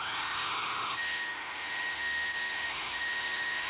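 Small handheld hair dryer switched on and blowing on a glass bottle's label: a rush of air with a motor whine that rises quickly as it spins up, then holds steady.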